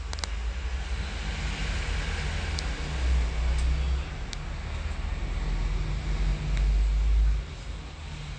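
Low rumble of riding along a city street: road and wind noise from the moving vehicle, swelling louder twice, about three seconds in and again near seven seconds.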